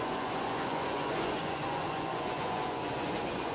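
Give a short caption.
City bus driving along at speed, heard from inside its cabin: a steady engine and drivetrain hum over road noise.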